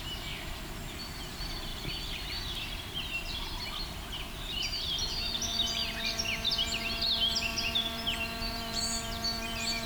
On the spot of former pond. bird chorus and wesps levitationg
10 May 2020, 07:13